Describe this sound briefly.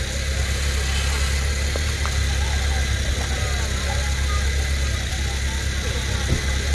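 A vehicle engine idling steadily, a constant low rumble, with faint spectator voices underneath.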